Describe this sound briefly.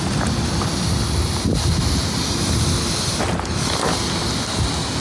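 A smashed lithium-ion phone battery venting in thermal runaway.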